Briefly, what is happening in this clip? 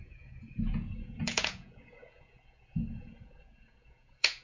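Clicks of a computer keyboard and mouse at a desk.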